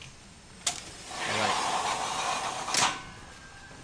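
A greenhouse door being slid: a sharp click about a second in, a rushing slide lasting about a second and a half, then a sharp knock as it stops.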